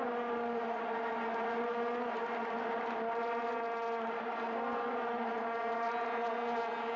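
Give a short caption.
Massed vuvuzelas blown by a stadium crowd: a loud, unbroken drone on one low note, with single horns now and then sliding off pitch above it.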